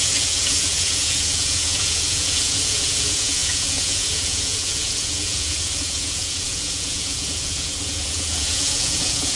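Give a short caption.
Flour-dusted pressure-cooked milkfish frying in hot oil in a wok.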